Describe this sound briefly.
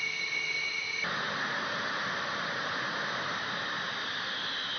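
Su-34 fighter-bomber's twin turbofan jet engines in several cut-together stretches.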